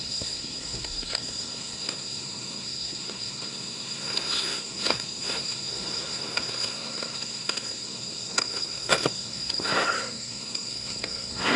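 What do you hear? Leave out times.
Insects chirring steadily at a high pitch throughout.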